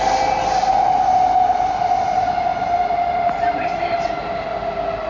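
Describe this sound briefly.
Kawasaki-Sifang C151B metro train heard from inside the car while running: a steady high whine over the running noise.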